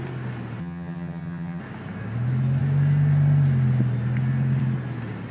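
BMW E60 M5's S85 V10 running at low speed through an Active Autowerke Gen II exhaust: a deep, steady exhaust note. It swells louder for a couple of seconds in the middle, rising a little in pitch and then settling back.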